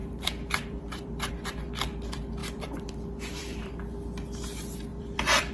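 Knife mincing garlic on a plastic cutting board: quick, irregular taps of the blade on the board, about three or four a second at first, then sparser, with a longer, louder stroke near the end.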